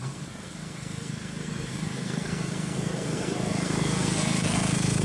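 A motor vehicle's engine hum with a hiss above it, growing steadily louder and loudest near the end.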